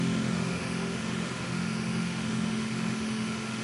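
Final piano chord held down and slowly fading, its low and middle notes ringing on.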